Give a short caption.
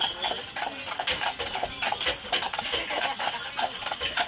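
Hooves of two harnessed carriage horses clip-clopping on a paved road as they pull a carriage, the two horses' steps overlapping in an uneven run of sharp clops.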